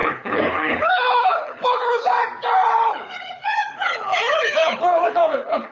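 Human voices acting out a puppet attack without words: a growl to begin, then drawn-out wailing and high-pitched screams that glide up and down in pitch, with a little laughter.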